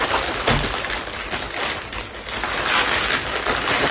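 Plastic poly mailer bags crinkling and rustling as they are handled and unfolded, in a string of short rustles with a louder crinkle near the end.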